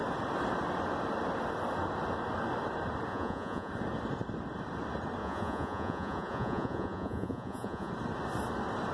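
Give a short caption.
Freight train of tank cars rolling past, a steady rumble of steel wheels on the rails.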